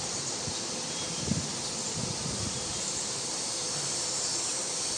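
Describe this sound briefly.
Outdoor summer ambience: a steady high hum of insects with short bird chirps now and then. A few low thumps.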